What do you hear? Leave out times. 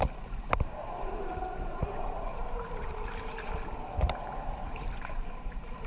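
Ocean water sloshing and lapping around a half-submerged camera at the surface, with several sharp knocks against it.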